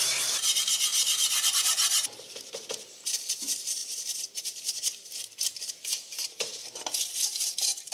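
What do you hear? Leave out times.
A small wire brush scrubbing wet, rust-covered steel of an old folding shovel, in quick back-and-forth strokes that come in runs with short pauses.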